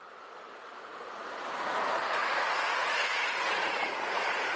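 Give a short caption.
A Siemens Krauss-Maffei class 120 'HellasSprinter' electric locomotive with its train approaching and passing at speed. After a quiet stretch with a few faint ticks.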